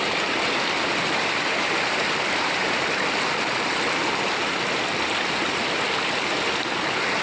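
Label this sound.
creek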